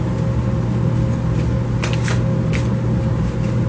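A deck of oracle cards being shuffled by hand: soft rustling with a few sharp card snaps about two seconds in, over a steady low hum.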